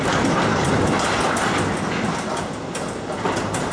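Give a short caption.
Wooden sectional garage door rattling and clattering against its hinges and steel tracks as strong wind gusts push on it, over the rush of the wind. The noise swells and eases with the gusts.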